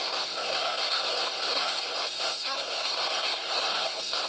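Radio static from an SBox ghost box scanner sweeping the FM band: a loud steady hiss broken by brief dropouts as it steps between frequencies, with no radio stations coming through.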